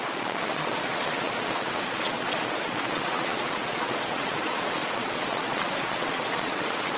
Mountain River
Noise of a small river in the mountains. Please write in the comments where you used this sound. Thanks!
creek, current, field-recording, flow, nature, river, stones, stream, water, waterfall